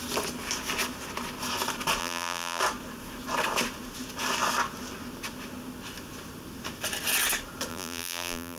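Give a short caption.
Hand-sewing a book: soft rustles and scratches of paper signatures and card cover being handled, with thread drawn through the paper and scattered small clicks.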